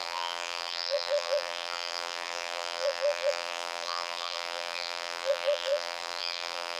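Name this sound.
birds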